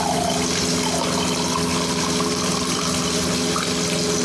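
Water poured from a steel bowl into a steel tumbler, a steady splashing trickle as the tumbler fills, over a steady low hum.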